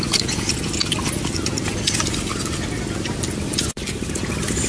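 Scattered light clicks of snail shells being handled and picked out with small sticks, over a steady low rumble. The sound cuts out for a moment just before four seconds in.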